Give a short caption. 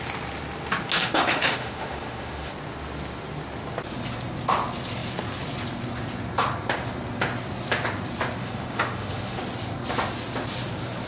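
Kitchen work sounds.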